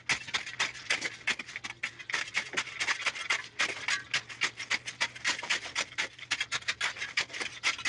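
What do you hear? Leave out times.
Steel shovel blade scraping and digging through dry dirt and gravel in quick, repeated gritty strokes.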